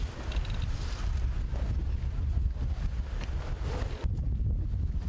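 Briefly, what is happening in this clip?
Wind buffeting the microphone: a steady low rumble throughout, with a faint mix of sounds above it.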